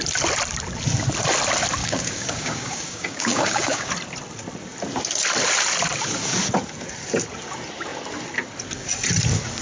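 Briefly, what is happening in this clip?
Irregular knocks and bumps in a small fishing boat, with several short bursts of hiss.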